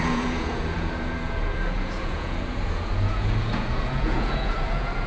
walking on the Road, Traffic Sound, Various shops voices
Binaural recordings
Zoom H4n+ Soundman OKM II